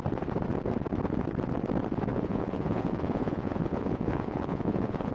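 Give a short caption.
Motorcycle engine and exhaust running steadily at cruising speed, heard through heavy wind buffeting on the microphone, a dense crackling noise without letup.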